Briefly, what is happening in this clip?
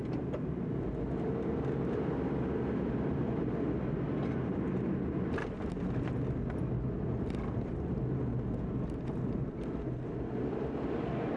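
Steady road noise of a car driving in city traffic: a low, even rumble of engine and tyres.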